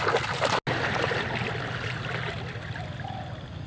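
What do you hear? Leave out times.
Two people jumping into a river.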